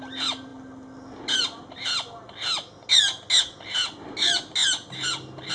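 Magpie pinned under a hawk giving rapid harsh distress squawks, each a short call falling in pitch, about two to three a second and coming faster after the first few seconds.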